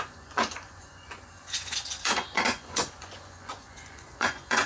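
Hand screwdriver driving bolts through a steel mounting-bracket rail into the back of a flat-screen TV: a string of short, sharp metallic clicks at irregular intervals, several coming in quick pairs.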